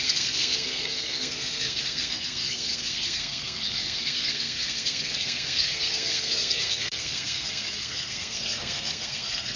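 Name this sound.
bird flock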